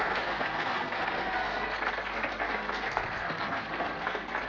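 Audience applauding, a dense steady patter of clapping hands.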